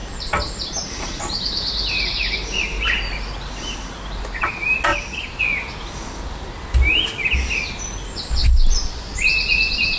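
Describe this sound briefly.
Small birds chirping and singing in the background, many short varied calls.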